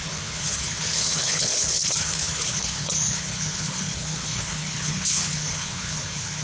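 Steady low outdoor rumble, with a short burst of crackly rustling about one and a half seconds in and two brief sharp clicks, one near the middle and one later.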